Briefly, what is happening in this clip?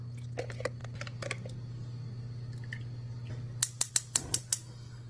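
Soft taps and clicks as raw chicken wings are laid into a stainless steel pot on a gas hob, over a steady low hum.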